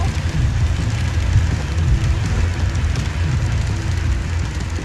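N-gauge model trains running past each other: a steady low rumble of motors and wheels with a fine patter of small clicks from the track.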